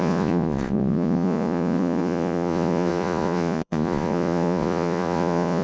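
Chevrolet Camaro 1LE with an AWE Track Edition exhaust accelerating at wide-open throttle, heard from inside the cabin: the engine revs up, drops in pitch at an upshift about half a second in, then climbs again through the next gear. The sound cuts out for an instant about three and a half seconds in.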